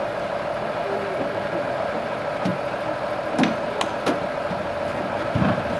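A heavy truck's diesel engine idling steadily, with a few short knocks and clanks over it about three and a half and five and a half seconds in.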